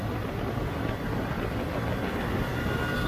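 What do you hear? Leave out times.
Yamaha R15 V2 sport bike's single-cylinder engine running steadily at cruising speed, heard from the rider's seat.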